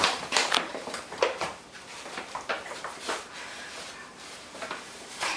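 Brown paper grocery bags rustling and crinkling as a toddler digs through them, in irregular crackles that come closer together in the first half.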